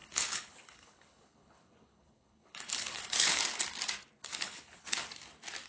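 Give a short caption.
Foil snack bags crinkling as they are handled and a hand rummages in an open bag of cheese puffs, in irregular bursts.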